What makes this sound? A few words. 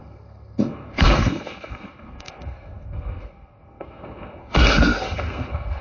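revolver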